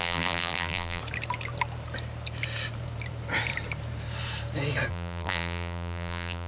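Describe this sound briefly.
Night insects, crickets, chirping in a steady fast pulse.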